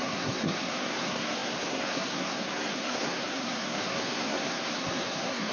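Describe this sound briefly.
Shell Falls on Shell Creek pouring in heavy flow: a steady rush of falling whitewater.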